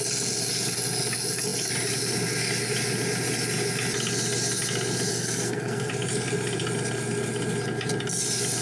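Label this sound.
drill press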